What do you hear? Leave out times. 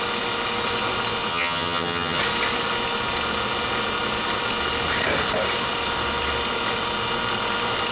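Light clicks of small metal hand tools against a circuit board during hand soldering of surface-mount parts.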